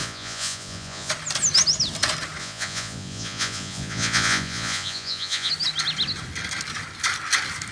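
Hand-held fence-wire reel spinning on its bar as 14-gauge steel wire is paid out, giving an irregular clicking rattle. A songbird chirps twice in the background, about one and a half seconds in and again around five seconds.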